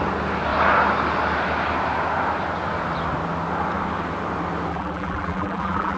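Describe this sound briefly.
Canadair water bombers' propeller engines droning steadily as they fly past, swelling a little now and then.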